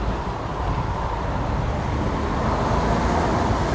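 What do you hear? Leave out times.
Boeing 737 twin jet engines running at taxi power as the airliner rolls past.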